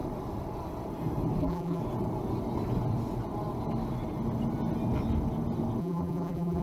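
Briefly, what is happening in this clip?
Car running at road speed of about 60 km/h, heard from inside the cabin: steady engine and tyre noise, with occasional small clicks and rattles.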